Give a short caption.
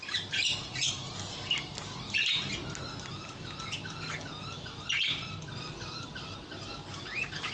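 Budgerigars calling: short, sharp chirps and squawks at irregular intervals, some in quick pairs.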